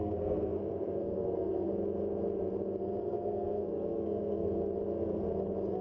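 Multirotor drone's motors and propellers humming steadily, a layered whine whose pitches drift slightly as the motors adjust, shifting a little near the end.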